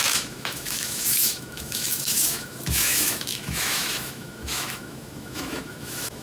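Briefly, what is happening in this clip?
Plastic bags and packets rustling and crinkling in short bursts as spilled resin diamond-painting drills are gathered up by hand from the canvas.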